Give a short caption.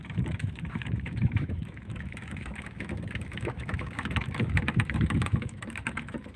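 Small fishing boat under way while trolling: its engine running, with wind on the microphone and water splashing along the hull.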